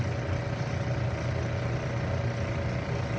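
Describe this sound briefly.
Steady low mechanical hum of running laboratory equipment: a rotary evaporator setup with its low-vacuum pump and recirculating antifreeze chiller.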